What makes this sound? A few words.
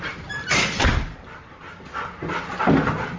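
dog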